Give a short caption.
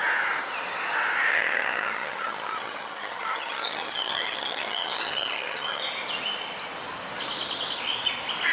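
Many small birds chirping and singing over a steady background noise.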